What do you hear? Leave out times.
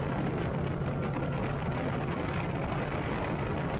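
Evinrude G2 two-stroke outboard running steadily at high revs, about 5,100 rpm, with the boat on plane at about 42 mph. The engine's low, even tone sits under a steady rush of wind and water noise.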